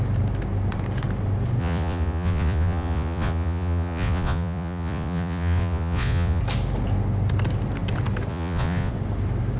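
Typing on a computer keyboard: scattered, irregular keystrokes entering short shell commands, over a low steady room hum.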